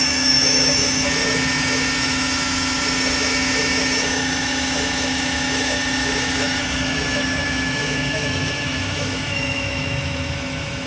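Brother TC-32BN-QT CNC drill-and-tap centre powered up and running: a steady hum with several high whining tones that change abruptly a few times.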